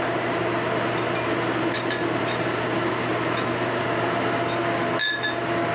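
Steady hum of a restaurant kitchen's gas range burner and ventilation, with a few light metallic clinks, the sharpest about five seconds in.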